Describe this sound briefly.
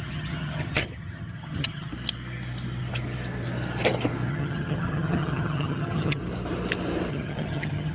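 Close-up eating sounds of a person eating fried fish head with his fingers: wet chewing, lip smacks and sharp crunchy clicks throughout.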